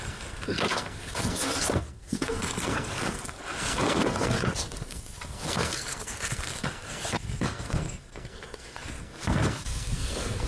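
Cardboard boxes and bags being handled and set down in a utility vehicle's plastic cargo bed: irregular thumps and knocks with scraping and rustling between them, the loudest bump about nine and a half seconds in.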